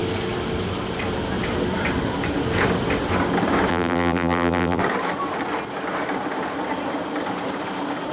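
Tomorrowland Transit Authority PeopleMover car running along its track: a steady mechanical hum and rumble with a few sharp clicks. The deep rumble drops away about five seconds in.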